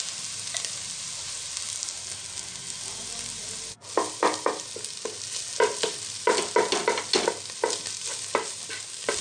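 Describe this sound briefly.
Diced vegetables sizzling in a hot nonstick pot.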